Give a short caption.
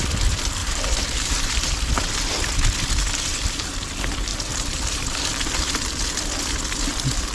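Mountain bike on Maxxis Forekaster and Aspen XC race tyres rolling through wet mud: a steady rush of tyre and trail noise with a low rumble and scattered small clicks and rattles.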